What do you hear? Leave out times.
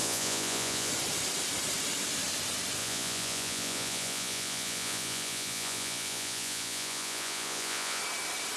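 Dog-grooming blow dryer blowing a steady rush of air over a matted coat.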